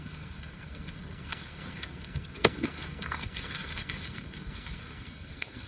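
A cairn terrier's paws pattering and rustling over dry fallen leaves, after a single sharp knock about two seconds in.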